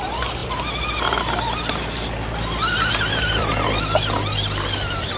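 Electric motor and drivetrain of an RC crawler whining, the pitch wavering up and down as the throttle and load change.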